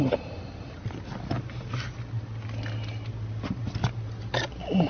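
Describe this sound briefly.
Hands working a wiring connector up under the dashboard to plug it into the replacement blower motor resistor: scattered scrapes, rustles and clicks of plastic.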